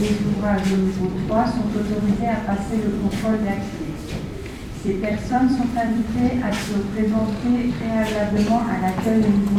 Place de la République, Strasbourg, Frankreich - bnu library
library, reading room, near central staircase, steps, announcement: "bibliotek is overcrowded".
France métropolitaine, France, 2 January 2020, 14:30